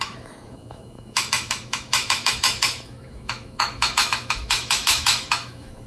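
Two quick runs of sharp tapping, about eight taps a second, each lasting a second or two.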